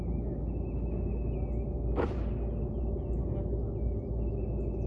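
Steady outdoor rumble with faint bird chirps, and one sharp crack from the roofing work on the house about two seconds in. A fast, high trill comes in near the end.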